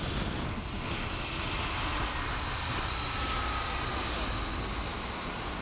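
Steady wind rush and road noise buffeting a moving motorcycle's microphone, with a deep rumble throughout and a faint high whine around the middle.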